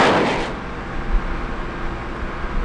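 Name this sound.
jet engine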